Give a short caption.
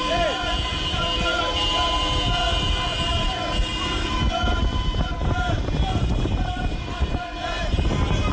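Car horns sounding in long held blasts, some overlapping, over shouting voices, car and motorcycle engines, and wind rushing on the microphone of a moving vehicle.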